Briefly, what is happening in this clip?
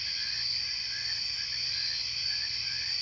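Crickets and other insects chirping in a steady dusk chorus.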